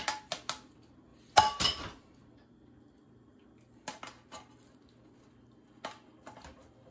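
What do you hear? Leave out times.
A metal saucepan knocking against the rim of a plastic colander to shake out the last of the drained macaroni.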